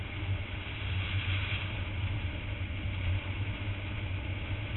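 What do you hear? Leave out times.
Riding on a motorcycle.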